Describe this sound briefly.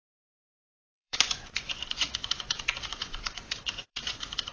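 Keystrokes on a computer keyboard, rapid and uneven.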